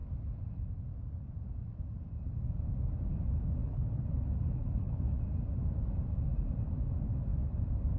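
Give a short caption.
Steady running rumble of a Shinkansen train heard inside the passenger car while it travels.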